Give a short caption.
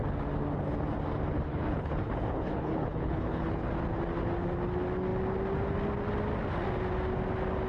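A motor running without a break under a heavy rushing noise.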